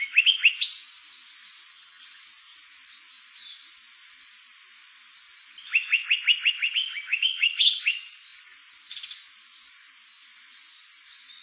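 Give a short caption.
Forest ambience.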